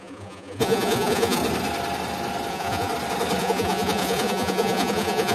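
Chapakka scroll saw running, its vertical blade reciprocating rapidly as it cuts a round shape out of a wooden board: a steady, fast mechanical chatter that starts abruptly about a second in.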